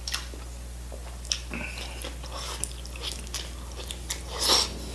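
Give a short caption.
Close-miked eating: chewing and small mouth clicks while eating rice by hand, with a few louder crunches.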